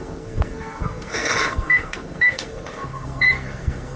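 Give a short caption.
Pet parrot giving short, high chirps, four or five in all.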